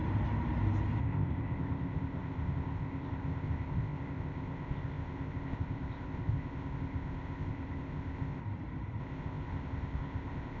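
Steady cabin noise inside a Boeing 737-800 on approach: a low roar of airflow and its CFM56 turbofan engines, with a faint steady whine above it.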